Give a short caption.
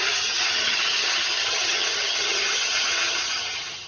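Handheld angle grinder cutting through a metal pipe.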